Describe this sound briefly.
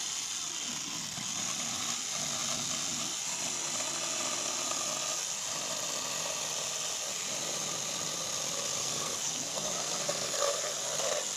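A hand plane scraping along the edge of a wooden board in a run of strokes.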